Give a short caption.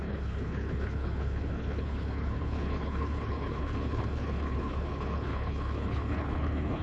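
Quad bike (ATV) engine running steadily under way.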